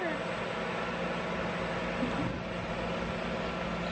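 Steady background noise with a constant low hum, and faint voices now and then.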